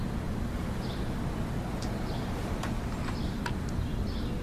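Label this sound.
bird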